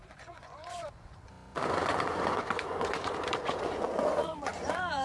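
Skateboard rolling on a concrete path, with a run of sharp clacks and knocks from the board starting suddenly about one and a half seconds in. Near the end a person lets out a short, wavering yell as the skater falls.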